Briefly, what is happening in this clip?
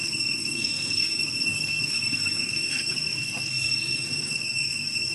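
Steady, unbroken high-pitched drone of insects.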